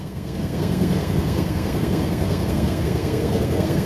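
A steady low rumble that grows over the first second and then holds level.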